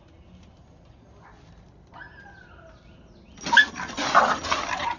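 Small dog barking in a loud, quick flurry near the end, after a single short call falling in pitch about two seconds in.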